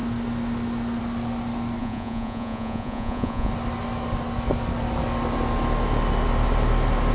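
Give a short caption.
1988 Heil 2-ton heat pump running in cooling mode, its compressor and condenser fan giving a steady hum over a constant whoosh of air.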